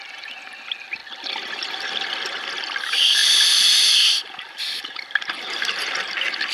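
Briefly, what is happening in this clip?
Scuba regulator exhaust.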